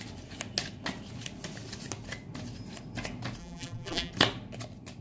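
A tarot deck being shuffled by hand: a steady run of quick, soft card flicks and slaps, with one louder slap near the end.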